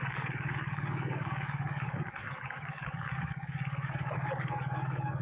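Small motorbike engine running steadily as it rides along a dirt road, easing off briefly about halfway through, then picking up again.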